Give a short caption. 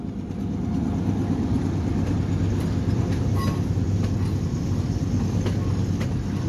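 Passenger train carriages rolling past close by: a steady low rumble with the wheels clicking over the rail joints.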